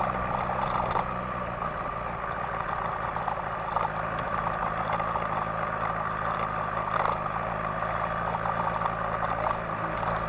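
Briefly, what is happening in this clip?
BMW S1000XR's inline four-cylinder engine running at a steady, moderate pace on a dirt track.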